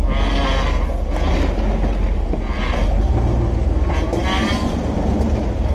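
Jeep Wrangler TJ crawling slowly over a rocky trail: a steady low engine-and-drivetrain rumble, with brief higher-pitched sounds roughly every second as the rig works over the rocks.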